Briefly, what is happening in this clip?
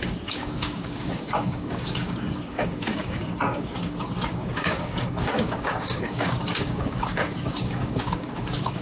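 Close-up eating sounds of people chewing biryani eaten by hand: scattered wet lip smacks and mouth clicks over a steady low hum.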